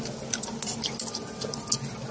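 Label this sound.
chewing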